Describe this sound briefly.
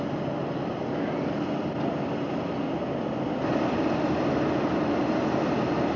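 Diesel locomotive engines running, a steady drone with a low hum.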